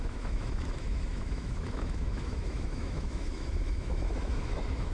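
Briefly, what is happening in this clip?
Mountain bike descending a dirt trail: tyres rumbling over the ground and the bike rattling, with heavy wind noise on the action camera's microphone.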